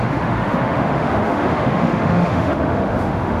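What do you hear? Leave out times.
Road traffic noise.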